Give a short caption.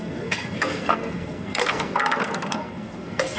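Small petrol engine of a rail-cutting saw running steadily.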